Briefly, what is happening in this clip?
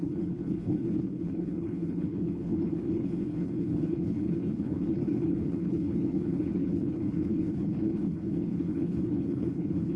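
Steady cabin noise inside a Boeing 737-800 in flight: a low, even rumble of airflow and its CFM56-7B engines heard from a window seat over the wing.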